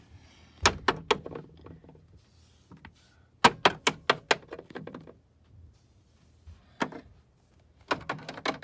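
Plastic Littlest Pet Shop figurines tapped and hopped on the plastic floor of a toy dollhouse: sharp little clicks in groups, with a quick run of about five taps around the middle and a few more near the end.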